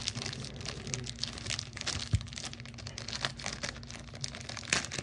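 Irregular soft crinkling and rustling close to the microphone, over a faint steady low hum.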